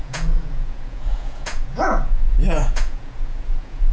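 A dog barking twice in quick succession, about two seconds in.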